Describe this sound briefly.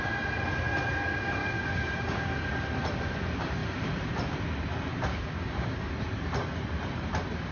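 Electric freight train of loaded car-carrier wagons passing, with a steady rumble and a clatter of wheels over rail joints.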